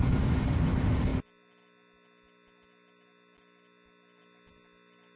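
A loud, noisy hum that cuts off suddenly about a second in, leaving near silence with only a very faint hum.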